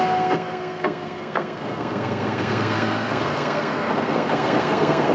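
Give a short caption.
Construction-site sounds: irregular hammer blows knocking on timber framing over the steady hum of an engine.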